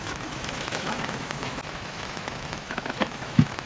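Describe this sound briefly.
Metal utensils clicking against metal camp pots and liquid poured from a can into a metal cup, over a steady crackling hiss.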